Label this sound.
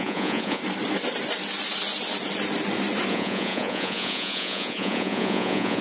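packing machine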